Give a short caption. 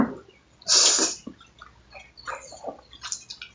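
Close-miked eating of spicy cheese instant ramen noodles.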